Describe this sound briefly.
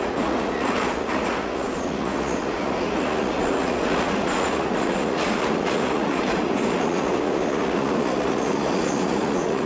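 Metro train running underground, heard from inside the carriage: a steady loud rumble of wheels and running gear on the rails, with occasional clacks.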